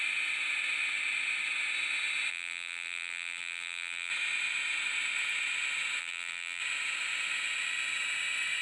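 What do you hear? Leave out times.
Model diesel locomotive's sound decoder playing a diesel prime mover running through its small onboard speaker.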